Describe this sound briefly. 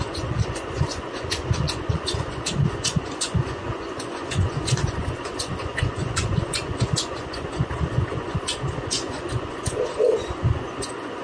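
A person eating: chewing with frequent short wet clicks and smacks of the mouth and irregular soft low thumps, over a faint steady room hum.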